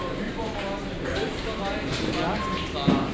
lech, arlberg, rütikopfbahn
At the entrance of the mountain gongola entitled Rütikopfbahn (leading up the mountain Rütikopf). The sound of heavy snow shoes walking inside weared by visitors who also carry their ski sticks, helmets, snowboards and other ski equipment. Permanently the sound of the engine that moves the steel rope.
international sound scapes - topographic field recordings and social ambiences